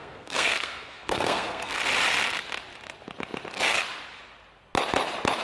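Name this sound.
firework cake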